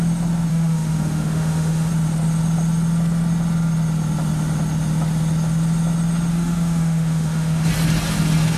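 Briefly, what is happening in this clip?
Off-road 4x4 truck engine running at steady, even revs while driving on a dirt trail, a hum holding one pitch.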